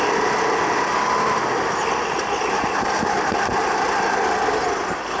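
Go-kart engine running at speed, heard from onboard the kart, its pitch rising and falling gently. A quick run of four or five sharp knocks comes about halfway through.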